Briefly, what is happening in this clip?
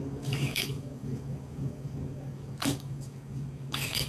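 Several sharp clicks and snaps of a spring-loaded desoldering pump being cocked and fired while a resistor leg is desoldered from a TV circuit board.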